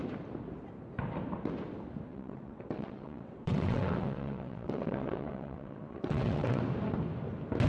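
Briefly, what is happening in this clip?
Aerial fireworks shells bursting in a series of loud bangs, each trailing off in a long rumbling echo, with smaller pops and cracks between.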